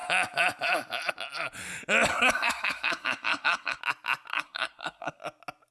Sound effects > Human sounds and actions
evil male laugh
Recorded with Rode NT1-A Pirate male laugh maybe drunk?
laugh, male, evil